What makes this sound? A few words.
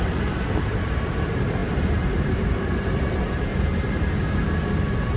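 train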